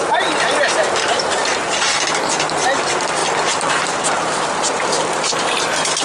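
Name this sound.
voices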